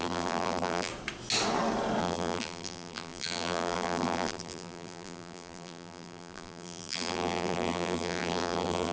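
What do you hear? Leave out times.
Small handheld torch fired over wet acrylic paint in short bursts.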